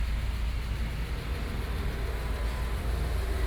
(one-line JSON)
{"title": "Yangmei, Taoyuan - Traffic Noise", "date": "2013-08-14 12:06:00", "description": "Noon, the streets of the community, traffic noise, Sony PCM D50+ Soundman OKM II", "latitude": "24.92", "longitude": "121.18", "altitude": "195", "timezone": "Asia/Taipei"}